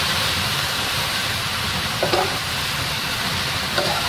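Cabbage, carrots and chicken sizzling in hot oil in a pan as they are sautéed, a steady hiss, with two short clinks of the metal ladle against the pan, about two seconds in and near the end.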